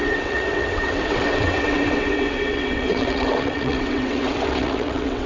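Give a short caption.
Soundtrack of a video played over an auditorium's loudspeakers.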